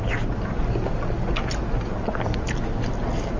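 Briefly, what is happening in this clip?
Close-miked eating: a person biting and chewing grilled meat off skewers, with irregular wet smacks and clicks and several louder chewing bursts, over a steady low hum.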